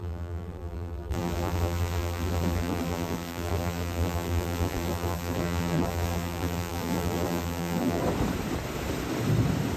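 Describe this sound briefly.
Ordinary passenger train running along the track: a steady low rumble of the carriage with a rushing noise of air and rails.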